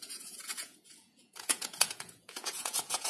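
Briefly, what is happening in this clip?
Masking tape being pulled and torn and pressed onto XPS (Depron) foam parts, with the foam rubbing under the hands.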